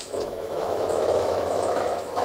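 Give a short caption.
Kitten batting a small plastic toy ball across a laminate floor: a quick run of light clicks and taps.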